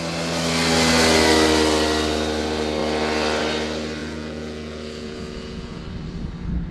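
Kawasaki Ninja 125's single-cylinder four-stroke engine riding past at a steady note, growing louder to a peak about a second in, then fading as the bike pulls away.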